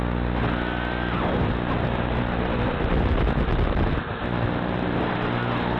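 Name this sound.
quadcopter drone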